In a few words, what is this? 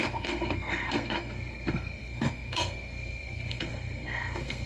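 clicks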